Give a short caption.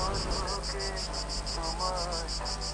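Crickets chirping in rapid, even pulses that run on without a break, over a low steady electrical hum.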